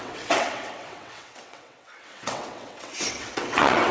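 Kickboxing gloves and shin or foot guards thudding against each other as punches and kicks land during sparring, a few separate impacts at irregular spacing, the loudest near the end.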